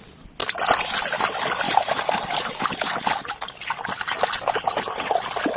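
Water splashing and sloshing as a small plastic toy vehicle is swished back and forth by hand in a basin of water, starting about half a second in.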